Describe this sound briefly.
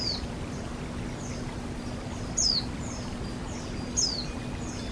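Forest stream rushing steadily over rocks.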